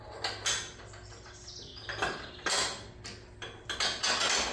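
Metal clinks, knocks and scrapes as an air bag suspension bracket and its bolts are worked into place on a truck frame: several short bursts, the loudest about two and a half seconds in, over a steady low hum.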